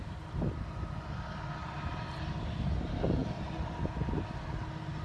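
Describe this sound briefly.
Low, steady rumble of approaching diesel freight locomotives' engines, with a few faint steady tones above it and scattered short knocks.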